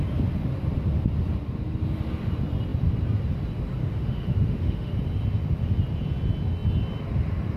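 Steady low rumble of city street traffic heard from high above, mixed with wind on the microphone.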